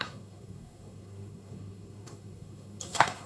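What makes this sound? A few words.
pry tool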